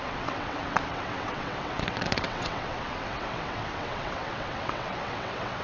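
Steady outdoor hiss, like distant running water or wind. A single sharp tick comes about a second in, and a quick cluster of clicks follows about two seconds in.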